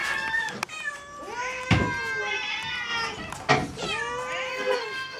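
Several hungry cats meowing at once in overlapping long calls, begging at feeding time. A few sharp knocks cut through, the loudest about one and a half and three and a half seconds in.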